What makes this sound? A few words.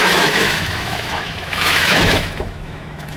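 bag of rock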